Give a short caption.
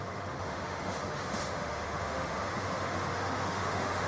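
Freight train headed by a DD51 diesel-hydraulic locomotive arriving and rolling past.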